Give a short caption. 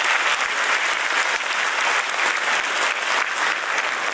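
An audience applauding.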